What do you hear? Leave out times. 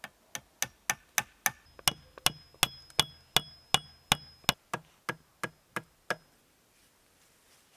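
Hand tools working wooden log poles.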